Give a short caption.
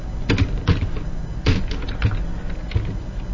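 Computer keyboard being typed on: faint, irregular keystroke clicks in short runs.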